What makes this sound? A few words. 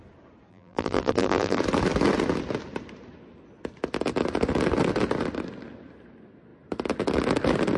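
fireworks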